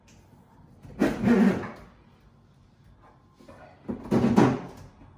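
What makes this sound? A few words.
pipe fittings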